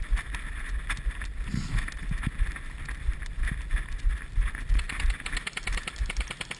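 Wind buffeting the microphone of a body-worn camera, with irregular knocks and rustles of the wearer moving across a grassy field. About four and a half seconds in, a fast, even rattle of clicks starts up.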